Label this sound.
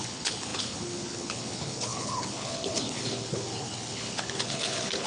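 leaves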